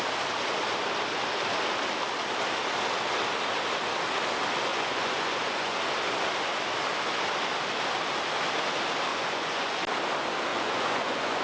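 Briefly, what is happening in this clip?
Small waterfall cascading over rocks: a steady, loud rush of falling and churning water.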